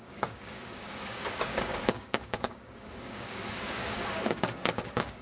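Aerial fireworks shells bursting in a string of sharp bangs over a steady low rumble, with a quick run of bangs near the end.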